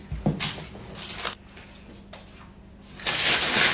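Wooden rolling pin rolling cookie dough on baking paper, with a low knock about half a second in and scattered rustles. About three seconds in, the baking paper crinkles loudly for about a second as it is handled.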